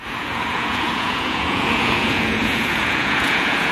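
Road traffic: cars driving past on a street, a steady rush of engine and tyre noise.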